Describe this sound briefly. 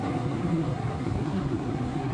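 Steady cabin noise inside a Boeing 747 on final approach.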